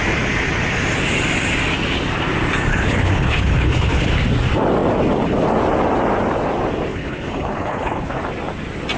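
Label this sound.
motorbike traffic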